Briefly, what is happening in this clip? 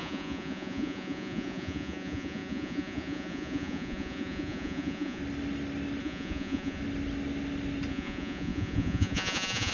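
Hydraulic post driver on a mini excavator rapidly hammering a twelve-foot wooden fence post into wet clay soil. It comes in several long bursts, with the excavator's engine and a steady hydraulic hum running between them.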